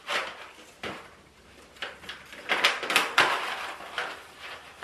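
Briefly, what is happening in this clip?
Hands handling a espresso machine and a paper bag: a string of separate knocks and clicks.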